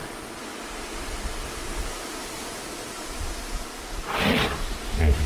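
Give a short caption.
Pause between common hippopotamus calls.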